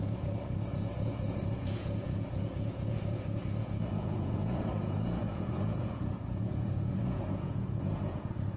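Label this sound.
car engine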